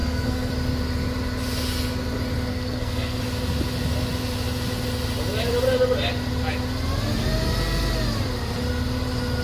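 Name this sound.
forklift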